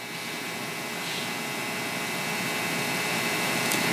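Steady room-tone hiss, an even background noise with a faint hum, growing gradually louder.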